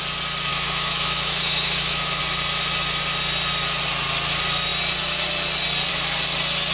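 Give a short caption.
A Lucas Mill's engine running steadily under load, driving a chainsaw bar and chain through a large log to mill a wide slab. The chain cuts the wood with a steady, high-pitched rasp over the engine note.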